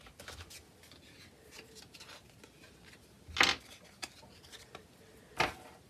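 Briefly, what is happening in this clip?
Short rustles of card and paper being handled and set down on a desk.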